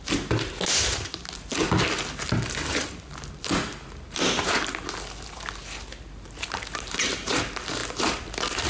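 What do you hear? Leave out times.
Hands kneading, squeezing and stretching fluffy slime, which crackles and pops wetly in irregular bursts of clicks.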